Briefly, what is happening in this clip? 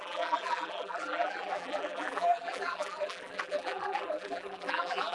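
Crowd chatter: many voices talking over one another at once, steady and loud throughout.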